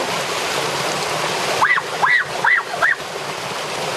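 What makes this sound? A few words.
animal call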